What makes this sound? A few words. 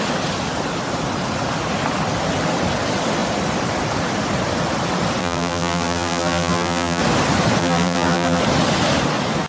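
ocean waves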